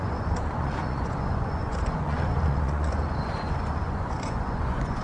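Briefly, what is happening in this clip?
Outdoor background noise.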